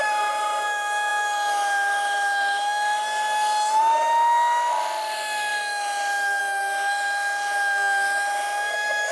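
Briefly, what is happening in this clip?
Table-mounted router running, its bearing-guided bit cutting the curved edge of a plywood piece; the motor's whine dips and wavers as the wood is fed past. A few sharp clicks come just before it starts.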